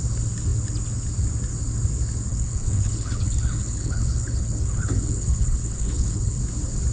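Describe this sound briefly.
Steady, high-pitched chorus of insects, even and unbroken, over a low steady rumble, with a few faint chirps now and then.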